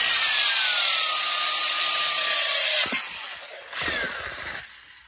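Black & Decker drill with a quarter-inch masonry bit boring through the bottom of a plastic flower pot: a grinding whine that drops in pitch, stops about three seconds in, then a second short burst about a second later that dies away.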